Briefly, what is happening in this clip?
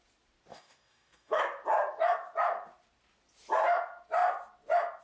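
Dogs barking in two quick runs of four sharp barks.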